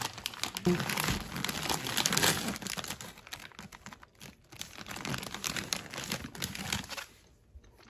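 Wrapping paper and plastic packaging crinkling and rustling as they are handled, dying away shortly before the end.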